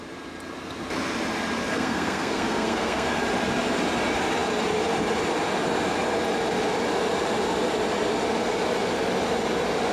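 Roborock S8 Pro Ultra robot vacuum-mop starting up as it leaves its dock after washing its mop pad: its suction motor comes on about half a second in and then runs steadily while it begins vacuuming and mopping a tiled floor.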